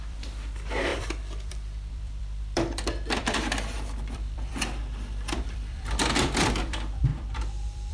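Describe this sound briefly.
Plastic clicks and clunks of a VHS cassette being handled and pushed into the slot of an Orion TV/VCR combo, the deck's loading mechanism clunking as it takes the tape.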